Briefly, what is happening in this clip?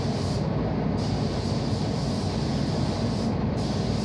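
Paint spray booth's ventilation fans and air flow running: a loud, steady rushing drone, with a higher hiss on top that drops away several times and comes back.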